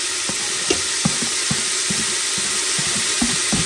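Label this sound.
frying vegetables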